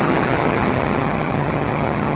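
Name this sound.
surf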